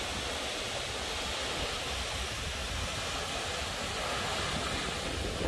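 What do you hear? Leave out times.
Wind buffeting the phone's microphone: a steady rushing noise with a low rumble underneath.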